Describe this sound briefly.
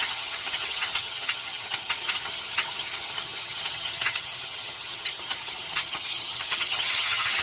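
Turmeric-and-salt-marinated bata fish frying in smoking-hot oil in an aluminium kadhai: a steady sizzle with many sharp crackles and pops of spattering oil.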